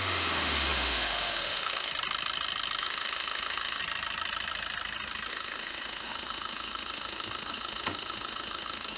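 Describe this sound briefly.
Maruti Suzuki Ciaz's 1.3-litre DDiS diesel engine heard with the bonnet open.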